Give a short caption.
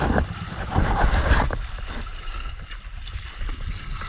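Small outrigger boat's engine running steadily, with water splashing at the microphone and voices calling out several times.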